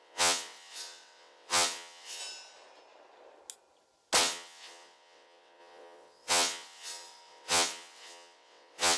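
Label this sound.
pistol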